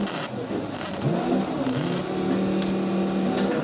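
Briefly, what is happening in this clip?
MIG welder tacking a steel patch panel into a truck wing: short crackling arc bursts, many in a row at irregular intervals, over a steady low hum.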